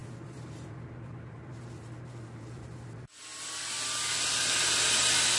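Wood lathe running with a steady low hum; about three seconds in it cuts to the loud hissing rasp of a drill-driven sanding disc pressed against the spinning wood-and-resin vase, swelling and then easing off.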